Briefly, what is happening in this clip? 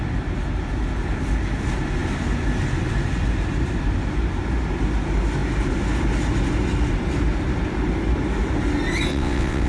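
Electric-hauled double-deck passenger train pulling slowly out past the platform.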